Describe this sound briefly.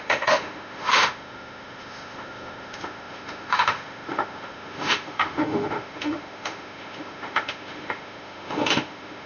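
Small screwdriver and screws clicking and scraping against the metal frame of an opened Mac Mini as screws are driven back in, in irregular sharp clicks with pauses between, a few of them louder.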